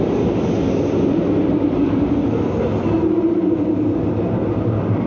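Metro train running: a steady, loud rush of train noise.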